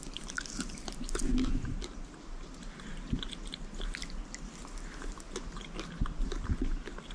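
A man chewing a small native fig fruit close to the microphone: faint, scattered wet mouth clicks, a little louder about a second in.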